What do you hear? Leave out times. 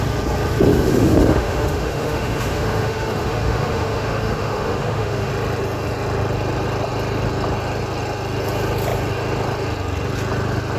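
Motorcycle engine running steadily while riding along a dirt trail.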